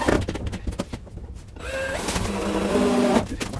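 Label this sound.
cordless drill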